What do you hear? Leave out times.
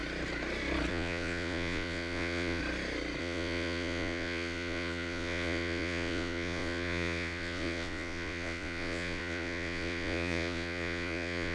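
Honda CRF250L's single-cylinder four-stroke engine running as the bike is ridden over a rocky dirt trail.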